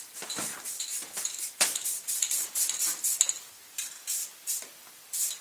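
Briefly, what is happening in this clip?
Metal tools and parts clinking and clicking on a workbench.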